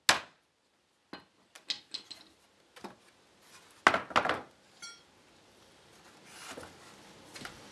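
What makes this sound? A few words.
hammer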